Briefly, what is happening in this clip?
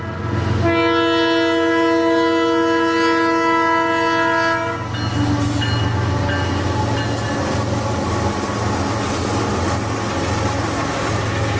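CSX freight train blowing its horn for a grade crossing in the standard long, long, short, long pattern, over the low rumble of the locomotives.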